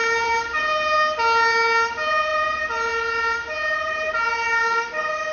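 German fire engine's two-tone siren (Martinshorn), alternating steadily between a lower and a higher note, switching about every three-quarters of a second.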